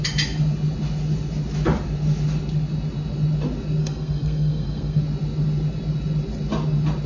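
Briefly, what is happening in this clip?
A steady low hum under a few faint, scattered clicks and taps as a small paring knife slits open dried vanilla bean pods.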